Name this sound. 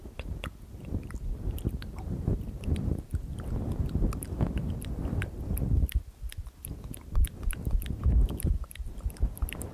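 feather brush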